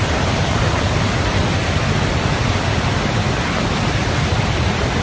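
Muddy flash-flood torrent rushing past, a loud, steady noise of churning water.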